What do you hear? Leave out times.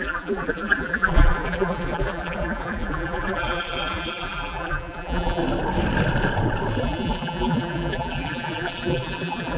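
Muffled underwater noise from a diver's camera housing, with bubbling and the hiss of scuba breathing.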